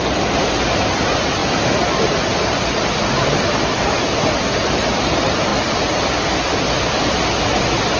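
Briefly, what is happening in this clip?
Waterfall plunging down a rock face into a full pond: a steady, even rush of falling water.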